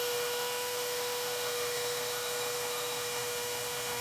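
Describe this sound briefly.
Handheld router running at full speed with a steady high whine as its bit cuts a groove along a sheet of MDF, guided by an aluminium track rail.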